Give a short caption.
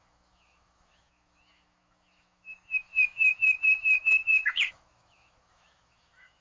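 A bird chirping in three runs of quick, sharp, repeated notes.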